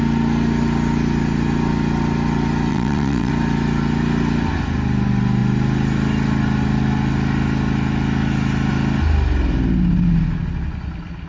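John Deere LA135 riding lawn mower's engine running steadily, stepping down to a lower speed about four and a half seconds in. About nine and a half seconds in it winds down in a falling pitch and stops, as when it is switched off.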